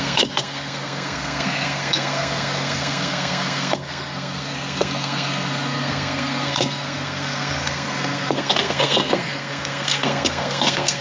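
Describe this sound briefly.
Metal parts of a 10R80 automatic transmission's gear train clinking and knocking as they are worked by hand into the case.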